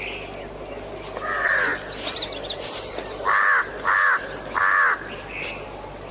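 A crow cawing: one caw about one and a half seconds in, then three caws in quick succession between about three and a half and five seconds in.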